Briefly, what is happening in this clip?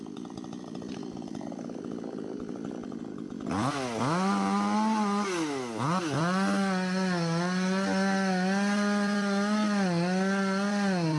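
Two-stroke chainsaw running at high revs, its pitch dipping and recovering again and again as the chain bites into a felled palm trunk.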